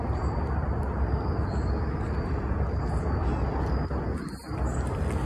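Steady outdoor background noise, mostly a low rumble, with faint short high chirps now and then and a brief lull about four and a half seconds in.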